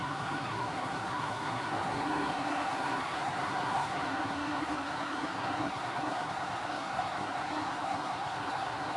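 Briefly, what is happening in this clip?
1984 Honda Gold Wing GL1200's flat-four engine idling steadily, just after being started.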